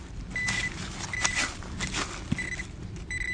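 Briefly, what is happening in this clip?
A metal detector sounding a high, steady beep over a target in the dig: several short beeps at uneven intervals.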